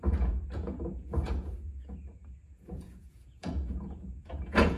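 Clunks and scrapes of a steel moldboard plow on a wheeled platform being shoved and shimmied into line with a tractor's three-point hitch arm, the platform shifting with a low rumble under the knocks. The loudest clunks come near the end.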